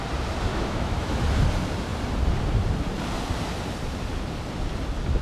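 Sea waves breaking against rocks and washing back in a heavy swell, the surf hiss swelling about one and a half seconds in and again a little past the middle. Wind buffets the microphone with a low, gusty rumble underneath.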